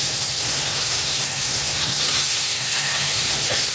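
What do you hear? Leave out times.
Ribeye steak sizzling in melted butter in a hot Lodge cast iron skillet, a steady frying hiss.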